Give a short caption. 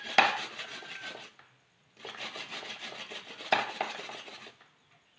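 A peeled carrot rubbed up and down a metal box grater.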